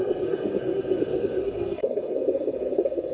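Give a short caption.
Small electric drive motor and gearbox of a radio-controlled dump truck running steadily, with a thin high whine that shifts a little in pitch, as the truck crawls over gravel.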